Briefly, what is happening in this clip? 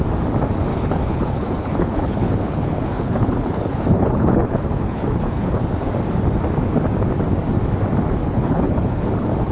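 Steady wind noise on the microphone of a moving car, mixed with the low rumble of tyres on asphalt.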